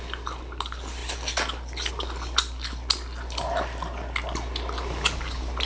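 A person biting into and chewing a slice of fruit close to the microphone, with irregular crunchy clicks and wet mouth sounds.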